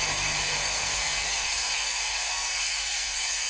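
Steady static white noise, like an untuned TV, picked up by a microphone while a VST denoiser is being turned up. About two seconds in, the lower part of the hiss fades out, leaving a thinner high hiss.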